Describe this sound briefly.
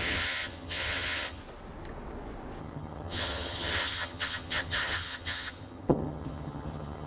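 Aerosol turbine lubricant sprayed into an NSK FX22 contra-angle dental handpiece to flush residue out of its head.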